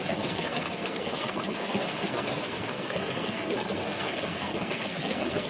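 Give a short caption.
Small rocky stream running over and between stones: a steady rush of flowing water.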